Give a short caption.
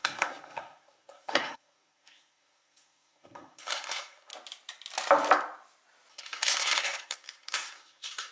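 Tableware being handled on a table, a ceramic plate and a plastic food container set down and moved about.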